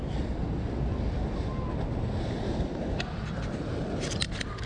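Wind buffeting the microphone in a steady low rumble, with a motor yacht cruising past on the river. A few sharp clicks come about four seconds in.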